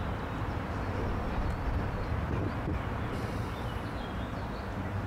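Outdoor ambience: a steady low rumble of background noise with faint bird chirps, and a brief thump about two and a half seconds in.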